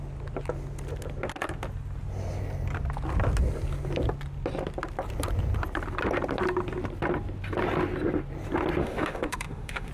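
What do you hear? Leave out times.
Hands working a plastic pump sprayer and its vinyl hose and fittings.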